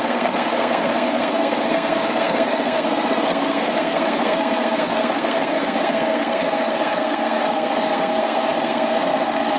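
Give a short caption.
Industrial single-needle sewing machine running steadily as it stitches rows of topstitching through black fabric.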